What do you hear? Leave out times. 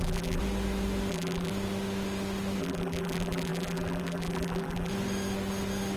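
Steady electrical hum: a constant low tone with a weaker tone an octave above it, unchanging throughout.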